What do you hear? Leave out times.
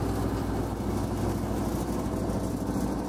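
Tractor diesel engine running steadily at idle.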